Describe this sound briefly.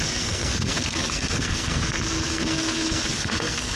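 Mountain bike rolling fast down a dirt and gravel trail: tyres crunching, the bike rattling and knocking over bumps, and wind buffeting the microphone.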